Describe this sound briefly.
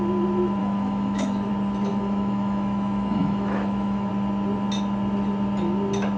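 Steady hum, with several light metallic clicks and taps as a quarter-inch Woodruff cutter is fitted into the milling machine's spindle.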